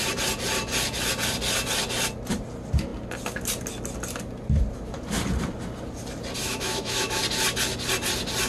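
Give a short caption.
400-grit wet sandpaper rubbed lightly by hand over a tumbler's clear Brite Tone top coat, knocking down bumps in the finish.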